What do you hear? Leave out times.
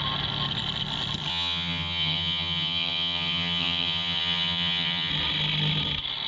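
Cordless DeWalt 20V angle grinder with a cut-off wheel cutting into cracked wood-stove plate metal to widen the crack: a steady high whine with the rasp of the disc on the metal.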